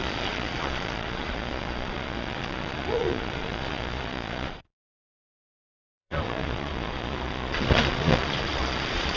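Steady rush of water from a small river waterfall, with a person jumping into the river and splashing about seven and a half seconds in. A short call that drops in pitch is heard twice. The sound cuts out for about a second and a half midway.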